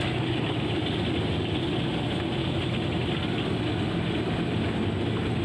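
Steady low roar of a gas burner under a large wok of hot frying oil.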